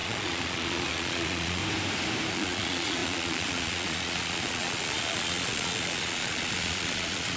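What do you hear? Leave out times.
Road traffic.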